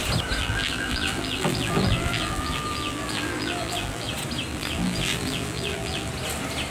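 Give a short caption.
Outdoor rural ambience.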